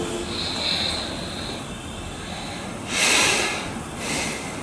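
A person breathing out near the microphone, twice: a louder breathy puff about three seconds in and a shorter, softer one about a second later.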